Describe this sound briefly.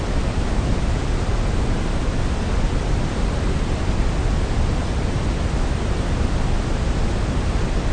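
Brown noise test signal: a steady, unchanging deep rushing hiss, loudest in the bass and falling off toward the treble (6 dB per octave).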